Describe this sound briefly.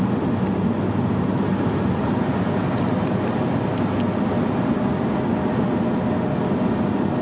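Steady cabin noise inside an airliner descending on approach to land: engines and rushing air, with a steady low hum.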